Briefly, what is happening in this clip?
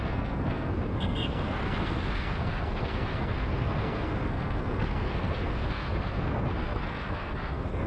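KTM Duke 200's single-cylinder engine running as the bike is ridden through traffic, mixed with the rush of riding wind on the action camera's microphone.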